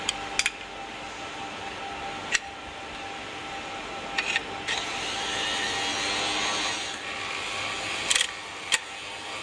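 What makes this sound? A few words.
power tool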